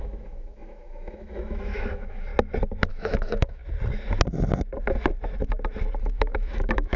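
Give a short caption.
Muffled low rumble of water moving around an underwater camera, with many clicks and knocks as its housing bumps and scrapes.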